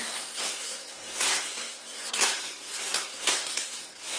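Plastic and tissue-paper wrapping crinkling and rustling in irregular bursts as a large package is pulled open by hand.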